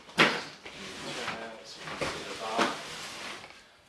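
Knocks and scrapes as a new Frigidaire stainless-steel dishwasher is handled and turned around on its cardboard packaging. A sharp knock about half a second in is the loudest, followed by several smaller bumps.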